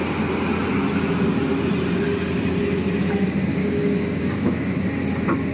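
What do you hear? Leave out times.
Tata Hitachi Zaxis 220 excavator's diesel engine running steadily under working load as the machine swings and works its bucket.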